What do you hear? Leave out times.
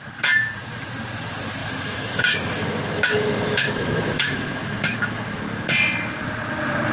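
Sledgehammer striking the steel rim of a truck wheel: clanging metal blows with a short ring.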